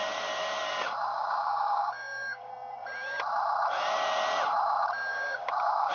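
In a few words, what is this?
RC truck motor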